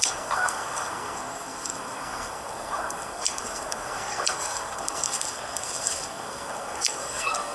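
Pruning scissors snipping through small rhododendron shoots and dead flower heads: four sharp snips a second or more apart, with a few fainter ticks between.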